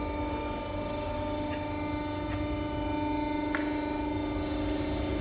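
Steady machine hum with a held low-mid tone and a fainter higher one over a low rumble, with a few faint clicks.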